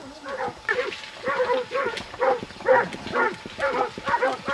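An animal giving short, pitched calls over and over, about three a second.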